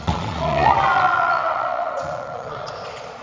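Volleyball being played on a hardwood gym court: two sharp ball hits about half a second and half a second in, echoing in the hall, then a player's long drawn-out call sliding down in pitch for about two and a half seconds.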